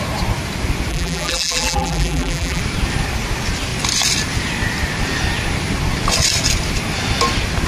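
Goat trotters being washed by hand in a steel bowl of water: faint sloshing with three short splashes.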